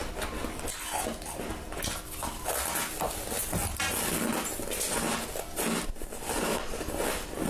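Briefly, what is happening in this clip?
Freezer frost crunching as it is bitten and chewed, a dense, irregular run of crisp crunches without pause.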